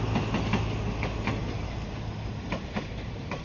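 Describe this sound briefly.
Alsthom 4305 diesel-electric locomotive passing.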